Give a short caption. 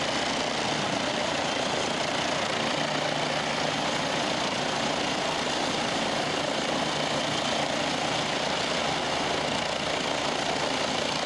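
Helicopter engine and rotor running with a steady, unchanging noise.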